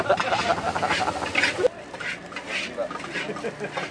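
Nasi goreng being fried in a wok: a metal spatula clatters and scrapes rapidly against the wok over a frying sizzle. About two seconds in this stops abruptly, leaving lighter clinks of dishes and cutlery under background chatter.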